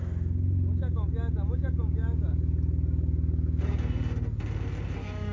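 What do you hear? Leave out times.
Off-road Jeep engine working on a steep trail climb, revving up and down unevenly under load.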